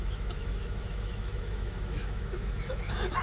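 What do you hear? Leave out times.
Steady low rumble of a vehicle's idling engine heard from inside the cab.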